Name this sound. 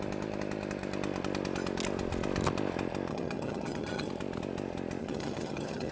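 engine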